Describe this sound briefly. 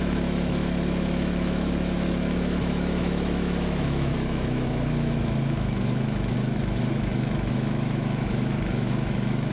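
Honda EU2000i inverter generator's single-cylinder engine running without its air intake.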